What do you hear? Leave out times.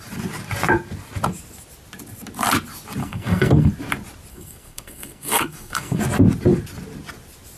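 Hand sawing and handling of wood on a workbench, in short separate stints.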